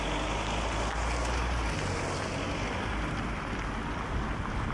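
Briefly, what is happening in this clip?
Outdoor street ambience: a steady wash of traffic noise.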